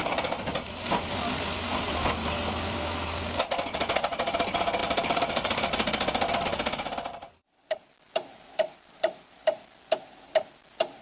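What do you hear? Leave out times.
Pneumatic jackhammer hammering continuously.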